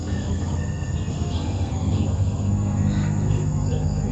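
Outdoor ambience: a steady low hum, with scattered faint high chirps.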